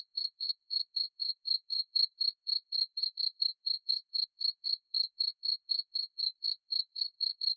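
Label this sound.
cricket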